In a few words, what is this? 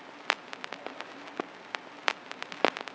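crackle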